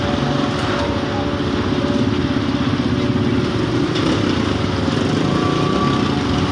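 Motorcycle engine idling steadily, an even low putter.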